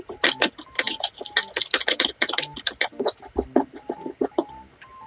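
Rapid, irregular clicks and taps of hands and utensils at kitchen work, several a second, thinning out near the end.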